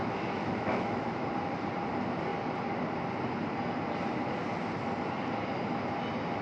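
Steady rushing noise with a faint hum over a charcoal grill in a commercial kitchen, with a light knock about a second in and a sharp click near the end.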